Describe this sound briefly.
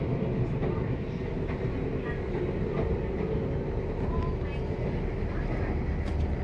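Steady running noise of the Kuala Lumpur airport express train heard from inside the carriage at speed, a constant low rumble with no breaks.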